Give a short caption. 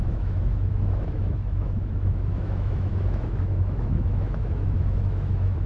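Motorboat engine running steadily at low speed, with water washing along the hull and wind on the microphone.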